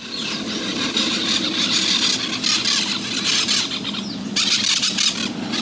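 Outdoor nature ambience among trees: dense, high-pitched, rapidly pulsing wildlife calls run throughout and grow louder for a moment about four and a half seconds in.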